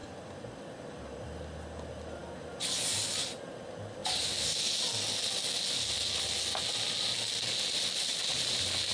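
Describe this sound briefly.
Strips of pork belly sizzling on a hot round steel griddle pan.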